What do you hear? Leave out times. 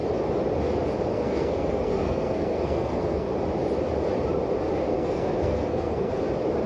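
Kazan Metro 81-553.3 train running between stations through a tunnel, heard from inside the car at the doors. It is a loud, steady noise from the wheels and running gear, level throughout with no braking or stops.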